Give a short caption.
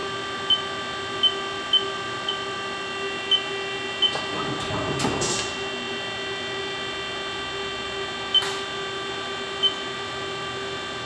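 Haas DT-2 CNC drill/tap/mill machining centre running a cycle: a steady whine with many short high ticks and a few sharp knocks.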